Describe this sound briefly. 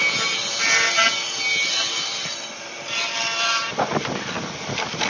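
Stationary woodworking machine running with a steady hum, its cutter biting into pine boards in repeated noisy passes.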